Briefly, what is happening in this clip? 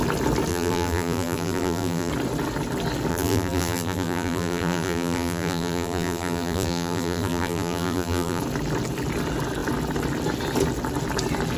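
A pot of meat broth with carrots bubbling steadily at the boil on a gas stove. A few short clicks or knocks come through it.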